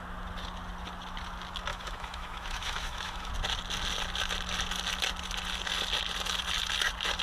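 Cheap plastic-and-fabric kite and the things around it rustling and crinkling as they are handled, louder from about two and a half seconds in, with two sharper clicks a couple of seconds apart.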